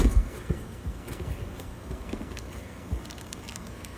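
Cardboard box flaps being handled and opened, with a couple of sharp knocks about half a second in, then light crinkling and clicking of plastic fish-shipping bags being touched.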